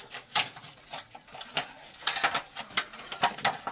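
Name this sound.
wire shelf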